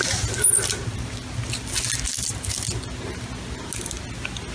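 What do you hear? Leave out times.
Scattered short rustles and crinkles from a small fabric fish cat toy being handled by hand, coming in a few quick clusters of clicks.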